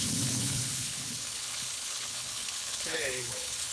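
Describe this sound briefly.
Bacon-wrapped meatballs sizzling on a pellet grill's grate, a steady hiss over a strong low rumble.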